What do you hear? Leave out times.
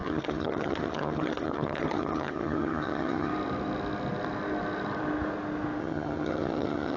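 Steady hum of a motorboat engine idling.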